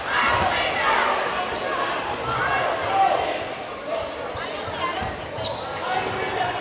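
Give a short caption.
Basketball being dribbled on a hardwood gym floor under a quiet murmur of crowd voices in a large gymnasium.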